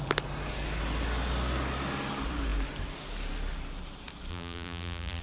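A car driving along a paved road, heard over wind rumbling on the microphone.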